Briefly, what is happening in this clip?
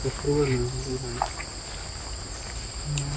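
Steady high-pitched drone of forest insects. Faint low voices come and go a few times over it, with a few light clicks.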